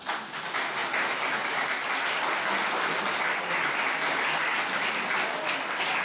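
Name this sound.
audience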